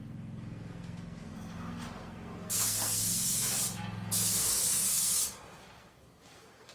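Airless paint spray gun hissing in two bursts of about a second each, with a short pause between, as it lays the final coat of paint on cabinet shelves. A steady low hum runs beneath and fades after the second burst.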